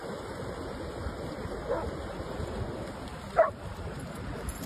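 A dog gives two short barks, about two seconds in and again, louder, about a second and a half later, over a steady wash of surf.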